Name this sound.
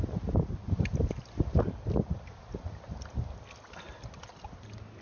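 handling noise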